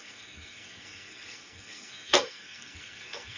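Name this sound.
kitchen utensils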